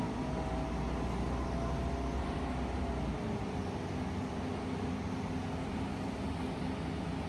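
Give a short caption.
City transit bus heard from inside the cabin while driving: a steady engine and road rumble with a faint drivetrain whine.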